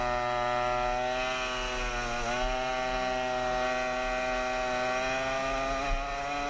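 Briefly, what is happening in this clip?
Yamaha KT100 single-cylinder two-stroke kart engine running hard through a lap, its high, buzzing pitch climbing steadily along the straights and dropping sharply as the kart slows for the corners, several times over.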